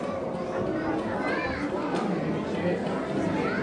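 Indistinct chatter of an audience in a large hall, many overlapping voices including children's, with no single clear speaker.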